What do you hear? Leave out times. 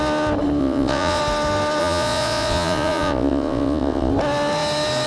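Motorcycle engine running hard at highway speed, heard from the bike.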